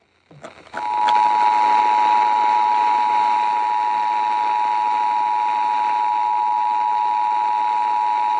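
Emergency Alert System attention signal heard off an FM radio broadcast: a loud, steady two-tone beep over radio hiss, starting about a second in and cutting off abruptly near the end. It announces the start of an emergency alert, here a severe thunderstorm warning.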